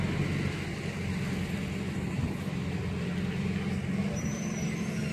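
A steady low mechanical hum over a constant hiss, without pauses or changes.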